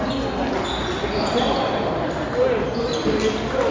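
Celluloid-style plastic table tennis ball being struck by rubber paddles and bouncing on the table in a rally: a series of short, high pings roughly every half second, with the murmur of the hall behind.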